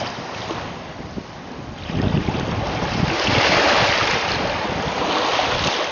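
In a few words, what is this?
sea waves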